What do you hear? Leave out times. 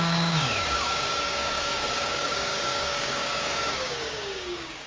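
Mac Allister MSDLS160 electric detail sander running with a vacuum cleaner hooked up for dust extraction.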